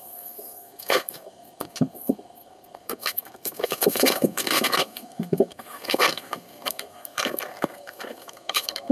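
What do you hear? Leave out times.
Old, brittle sheathing and wire insulation on a Mercedes M119 lower engine wiring harness crackling and tearing as it is slit with a blade and peeled off the wires, in irregular sharp crackles and clicks. The insulation is aged and crumbling apart.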